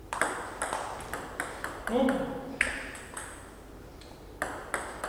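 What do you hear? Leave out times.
Table tennis rally.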